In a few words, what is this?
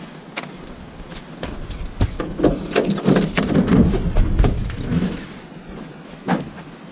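garage door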